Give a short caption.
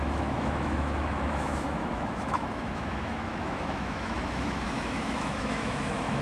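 Steady rush of stream water flowing over a shallow riffle and rocks.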